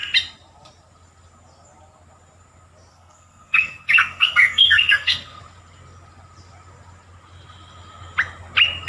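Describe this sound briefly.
Olive-winged bulbul singing.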